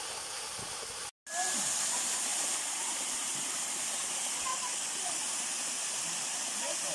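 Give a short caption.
Small waterfall pouring over rock into a pool: a steady rush of falling, splashing water.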